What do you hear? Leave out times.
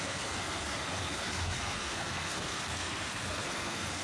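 Heavy rain pouring down onto pavement and grass: a steady, even hiss with faint scattered ticks of drops.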